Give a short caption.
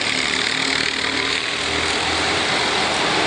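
A pack of racing kart engines running hard, several at once, their pitch and loudness swelling and falling away repeatedly as the karts pass and brake and accelerate through corners.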